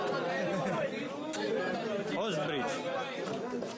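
Several men talking at once: overlapping chatter in a room.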